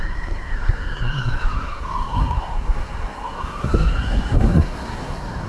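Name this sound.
siren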